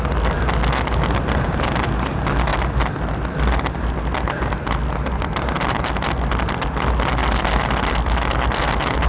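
Wind buffeting the microphone of a bicycle-mounted action camera while riding, over a steady low rumble of road and traffic noise.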